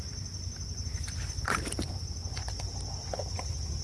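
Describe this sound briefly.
Crickets trilling steadily at a high pitch, with a faint low rumble beneath.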